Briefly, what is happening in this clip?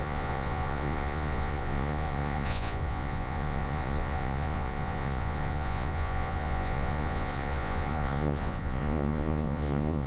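Steady wind and road noise of a ride in motion, loud on the microphone, with a constant whine of several steady tones over it.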